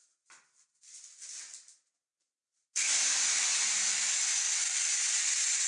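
A few short handling and rustling noises, then about three seconds in a hammer drill starts suddenly and runs loud and steady.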